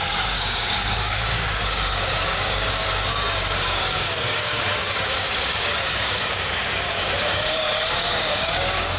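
Logging truck's diesel engine running under load as the truck works in deep mud. The engine note wavers up and down and grows a little louder near the end.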